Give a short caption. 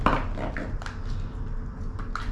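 Hollow plastic Easter eggs being handled, clicked open and snapped shut while they are filled, with candy wrappers crinkling: a string of small sharp clicks and rustles.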